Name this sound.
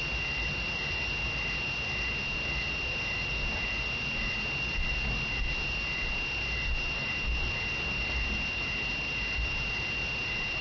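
tone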